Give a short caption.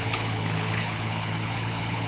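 Engine of a small wheeled walking excavator running steadily, a low, even hum.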